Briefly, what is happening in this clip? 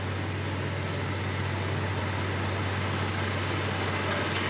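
LiuGong motor grader's diesel engine running steadily as its blade pushes gravel.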